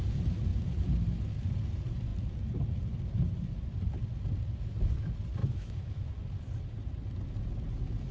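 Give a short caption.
Rain falling on a car's roof and windscreen, heard from inside the cabin, over a steady low rumble of the car moving on the wet road, with scattered small ticks of drops striking.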